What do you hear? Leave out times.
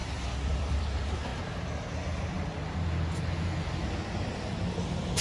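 New Flyer Xcelsior XD60 articulated diesel bus running at a stop, its engine a steady low rumble.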